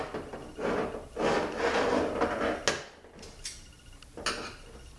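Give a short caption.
Scraping, rubbing and several sharp metallic clicks of a screwdriver and hands working on an aluminium 5L40E transmission valve body while a valve stopper is pushed in against heavy springs.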